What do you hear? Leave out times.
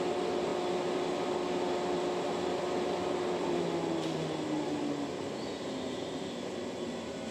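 Close sound of a JR West 113-series electric train.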